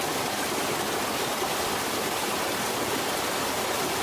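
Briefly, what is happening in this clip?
Stream water rushing steadily.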